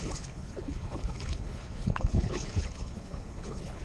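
Kayak paddle strokes, the blade dipping and splashing in calm water with a few sharp splashes and drips, over a steady low rumble of wind on the microphone.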